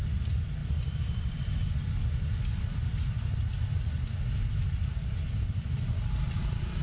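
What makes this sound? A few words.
road traffic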